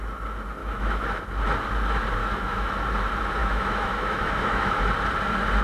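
Motorcycle engine running at highway speed with low wind rumble on the bike-mounted microphone. The sound grows louder about one and a half seconds in and then holds steady.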